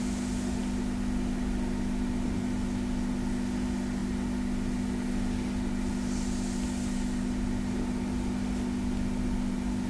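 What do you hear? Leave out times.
Hands softly stroking and rubbing a bare back, faint under a steady low hum and hiss.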